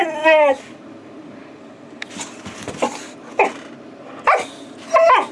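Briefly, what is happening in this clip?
Boxer dog "talking".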